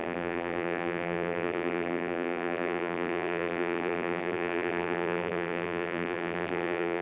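A loud, steady rushing noise with no distinct events.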